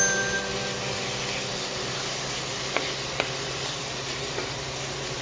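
Chicken pieces sizzling in oil with onion, garlic and ginger in a stainless steel pot as they are sautéed, stirred with a wooden spatula. Two light taps of the spatula against the pot come about three seconds in, half a second apart.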